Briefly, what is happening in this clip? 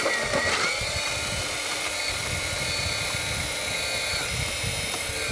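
Hydraulic pump of a radio-controlled 1:5 scale Menzi Muck A91 walking excavator running with a steady high whine. Its pitch dips several times as the boom and bucket move under load.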